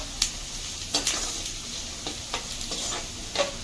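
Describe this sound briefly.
A slotted metal ladle scraping and knocking irregularly against a kadai as diced vegetables are stirred, over a steady sizzle of the vegetables frying in oil.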